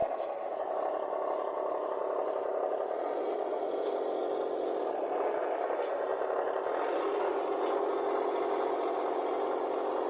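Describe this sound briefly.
On30 model train running on its track: a steady whir from the locomotive's motor and gears, with the wheels rattling over the rails.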